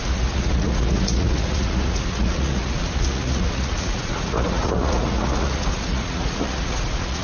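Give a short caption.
Steady rain with rolling thunder. Deep rumbles come and go.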